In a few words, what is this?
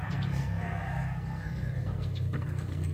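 rooster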